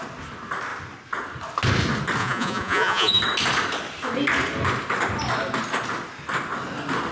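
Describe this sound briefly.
Table tennis balls being hit in rallies: a quick run of sharp clicks of the celluloid-type ball on bats and table, broken by short pauses between points, from more than one table at once.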